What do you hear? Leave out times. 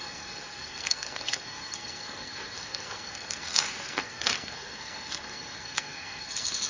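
Thin plant stems being peeled and snapped by hand.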